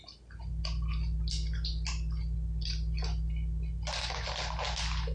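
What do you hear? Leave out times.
Plastic salad bag crinkling and crackling as it is handled.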